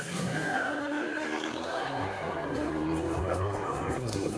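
A drag-racing car launching hard: a tire squeal at the start, then the engine revs climb and fall back twice as it shifts up through the gears.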